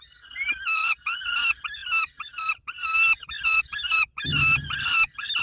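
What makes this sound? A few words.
peregrine falcon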